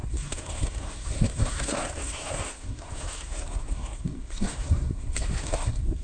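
Wind buffeting the microphone, over small splashes and sloshing of shallow water around a person wading.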